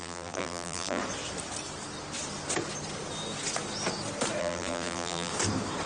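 Irregular sharp knocks of work on a building site, roughly one every half second to a second, over a steady low hum.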